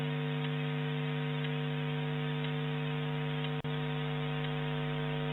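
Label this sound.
mains hum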